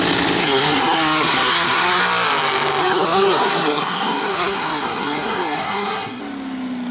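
Dragster launching off the starting line at full throttle and running down the drag strip. Its engine note climbs, drops at a gear change a little under three seconds in, then holds steady before falling off suddenly near the end.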